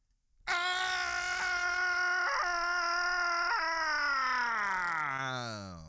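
A man's voice holds one long loud note from about half a second in, broken briefly twice, then slides steadily down in pitch to a low groan near the end.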